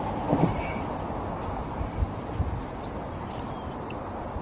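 Riverside ambience: a steady hiss of moving water with a faint, steady high-pitched whine above it, and a few small knocks and splashes as a small fish is lifted out of the water and handled.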